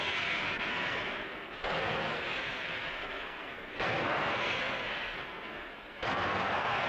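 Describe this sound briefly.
Drop hammer forging a red-hot blank into a jet-engine compressor wheel disc: heavy blows, each starting sharply and dying away slowly.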